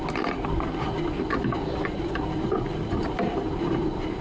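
Several short, light clicks and taps, irregularly spaced and loudest near the start, over a faint steady hum.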